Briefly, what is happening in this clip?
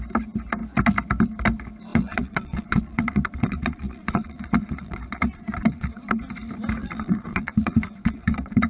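Water slapping against a small boat's hull.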